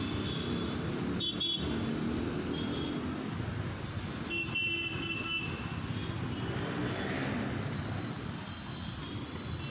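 Road traffic with vehicle engines running steadily. Short horn toots come about a second in, and a run of quick horn beeps comes around the middle.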